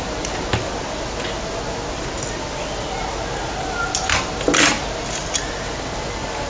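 Light metallic clicks, then a short clatter of metal on metal about four and a half seconds in, as a laptop's CPU cooler with its copper heat pipe is handled and set into place in the chassis.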